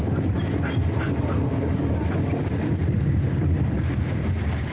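Rain falling on an open tiled rooftop, with wind buffeting the microphone in a loud, steady rumble.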